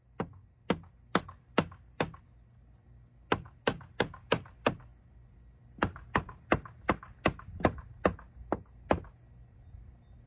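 Hammer striking the weathered wooden boards of an old swingset: three runs of quick, evenly spaced blows, about five, five and then nine strikes, a little under half a second apart.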